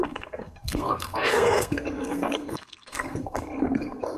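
Close-up chewing of tender pressure-cooked buffalo leg meat and rice: a quick, irregular run of small mouth clicks, with a brief louder stretch about one and a half seconds in.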